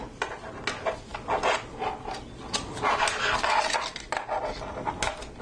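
Plastic Lego Technic parts clicking and rubbing together in the hands as an axle is slid through a beam assembly and another piece is fitted on its end. Irregular sharp clicks, with a longer scraping rub about three seconds in.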